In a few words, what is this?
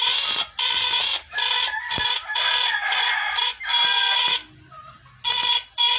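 fish shocker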